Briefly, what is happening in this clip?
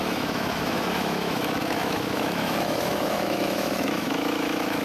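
Dirt bike engine running under load on a trail ride, its pitch rising and falling with the throttle.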